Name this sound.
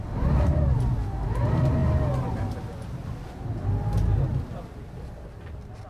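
boat engine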